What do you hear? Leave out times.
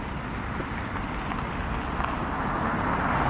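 Outdoor street noise recorded on binaural microphones: a vehicle passing.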